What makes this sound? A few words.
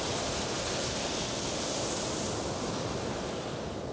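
ocean waves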